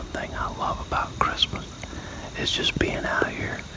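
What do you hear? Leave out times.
A man whispering in short phrases with brief pauses.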